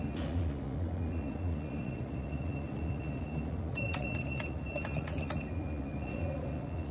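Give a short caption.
Hitachi cash-deposit ATM running its internal mechanism: a steady low mechanical hum under a high-pitched whine that keeps breaking off and starting again, with occasional clusters of clicks.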